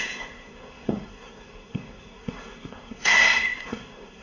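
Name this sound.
baseball bat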